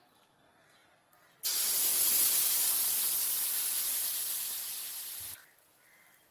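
Palm fruit juice poured into a hot aluminium kadai, hissing and sizzling loudly. The hiss starts suddenly about one and a half seconds in, slowly fades, and stops abruptly near the end.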